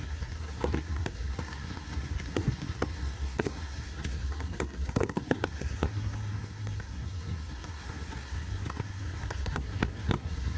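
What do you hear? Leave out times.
Aerial fireworks crackling: a dense, continuous patter of small pops and sharp cracks from crackling stars and rising comets, over a steady low rumble.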